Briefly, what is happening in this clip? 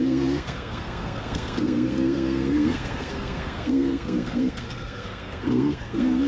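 Dirt bike engine revving up and falling back in repeated short bursts of throttle, about eight in all.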